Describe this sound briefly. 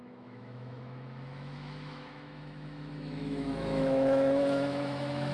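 Racing car engines accelerating hard down a straight. Each engine's pitch climbs steadily and drops sharply at every upshift, several times over.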